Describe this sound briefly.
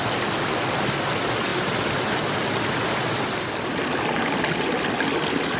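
South Fork Skokomish River flowing, a steady rush of water.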